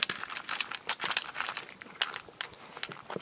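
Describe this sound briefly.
Irregular crisp crunching and clicking, many small sharp cracks in quick uneven succession.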